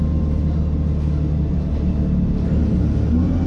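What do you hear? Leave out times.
ADL Enviro 200 bus heard inside the saloon, its engine running with the radiator cooling fan spinning: a steady, hoover-like whine over a low engine rumble.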